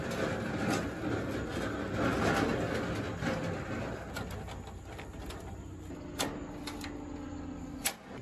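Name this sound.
car engine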